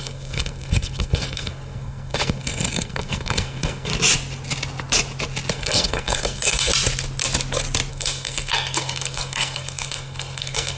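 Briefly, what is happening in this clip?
Plastic blister packaging and its card backing being cut with scissors and pulled open close to the microphone.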